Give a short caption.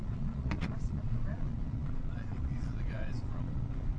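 Engine of a snow-plow machine running steadily, with a continuous low drone.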